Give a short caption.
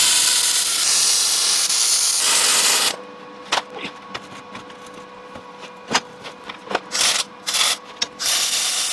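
Arc welding on a steel frame.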